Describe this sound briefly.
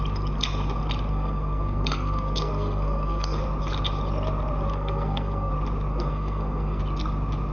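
Close-miked chewing of soft white-fleshed dragon fruit, with frequent small sharp mouth clicks and smacks, over a steady background hum.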